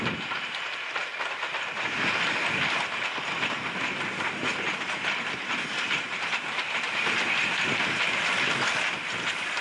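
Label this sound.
steam train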